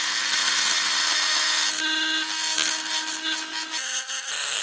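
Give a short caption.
A small high-speed power tool runs steadily, with a high whine and a hiss of contact, its pitch shifting a couple of times.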